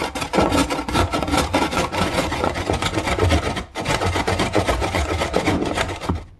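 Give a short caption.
A carrot is grated on a metal box grater.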